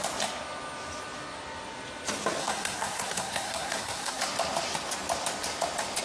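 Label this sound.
friction feeder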